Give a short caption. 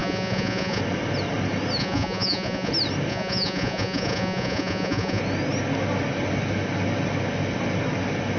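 Quail chicks peeping: a few short, high chirps.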